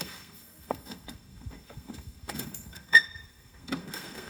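Scattered knocks, rustles and handling noise around a riding lawn tractor whose engine is not running, with one sharp metallic clink that rings briefly about two and a half seconds in.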